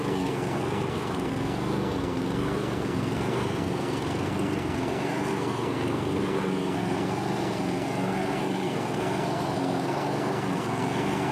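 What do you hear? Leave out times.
Walk-behind rotary lawn mower's small engine running steadily while mowing grass.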